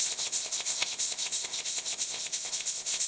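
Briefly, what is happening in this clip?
Homemade model engine running steadily, with a fast, even rhythm of hissing puffs and light clicks from its slide and cam mechanism.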